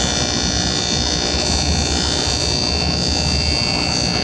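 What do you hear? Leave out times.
Steady background noise.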